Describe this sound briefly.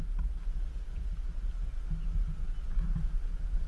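Small waves lapping and sloshing against a concrete pier wall, a low, uneven rumble of water.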